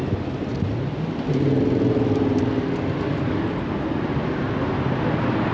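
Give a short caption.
Road traffic on a city street: a steady hum of passing vehicles.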